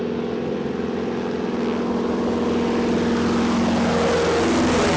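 Single-engine propeller plane making a low pass, its engine and propeller growing louder as it approaches, loudest about four and a half seconds in, then dropping in pitch as it passes overhead and away.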